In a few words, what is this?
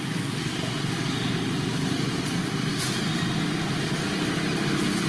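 background rumble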